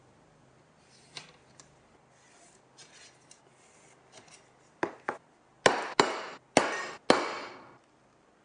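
Steel marking-out tools scraping and tapping on a steel plate, then six sharp metallic clanks with short ringing tails in the last few seconds.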